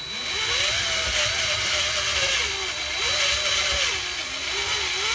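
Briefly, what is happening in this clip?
DeWalt cordless drill turning a cutter slowly into a steel pistol slide.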